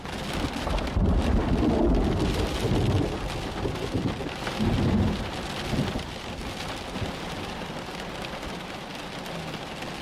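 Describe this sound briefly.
Steady rain falling.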